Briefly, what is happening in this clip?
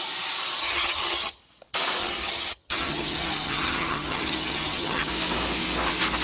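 Air-powered undercoating spray gun hissing as it sprays rust-proofing oil through an extension wand, cutting out briefly several times.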